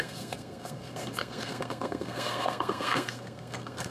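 Paper inserts and stiff cardstock cards being lifted and pulled out of a cardboard box: soft rustling and scraping with small clicks, a little louder about two and a half to three seconds in.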